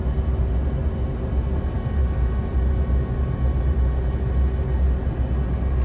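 Steady low cabin rumble inside a Bombardier CRJ-700 regional jet descending on approach, with a faint hum of steady tones over it.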